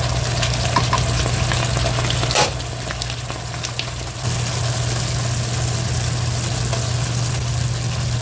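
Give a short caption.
Bean sprouts, onion and carrot sizzling as they are stir-fried in a pan and turned with a wooden spoon.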